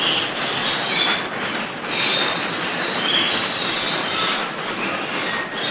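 Caged pet birds chirping and chattering, many short high chirps overlapping, over a faint steady background hiss.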